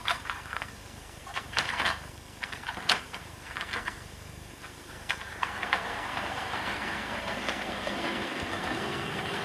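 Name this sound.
toy train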